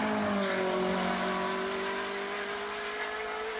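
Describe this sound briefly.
Koenigsegg Jesko Absolut's twin-turbo 5.0 L V8 at full throttle, passing close and pulling away uphill.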